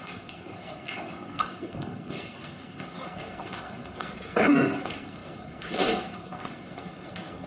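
A person coughs sharply once about halfway through, then gives a shorter second cough or throat-clear about a second and a half later. Faint small clicks and smacks of eating by hand can be heard in between.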